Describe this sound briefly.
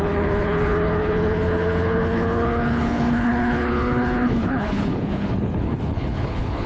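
Motorcycle engine under way.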